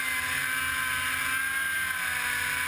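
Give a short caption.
Snowmobile engine at high revs, its pitch rising and falling continuously as the throttle is worked.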